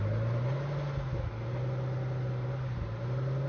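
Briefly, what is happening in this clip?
Pagani Huayra Roadster's twin-turbo V12 running at low speed and being revved in short blips, its pitch rising and falling a few times.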